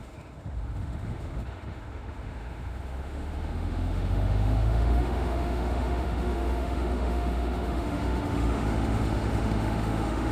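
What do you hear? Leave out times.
Diesel tractor engines running under load as they work to drag a bogged Massey Ferguson tractor out of deep mud.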